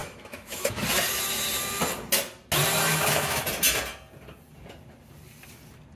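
DeWalt 8-volt cordless screwdriver motor whining in short runs of about a second each, backing the screws out of the sheet-metal back of the range's control panel. A sharp knock sounds near the end.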